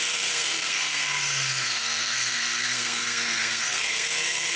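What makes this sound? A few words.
angle grinder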